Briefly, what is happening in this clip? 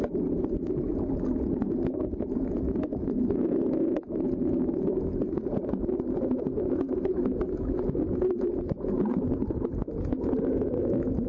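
Muffled underwater noise: a steady low rumble of water moving around the submerged camera, with faint scattered clicks throughout.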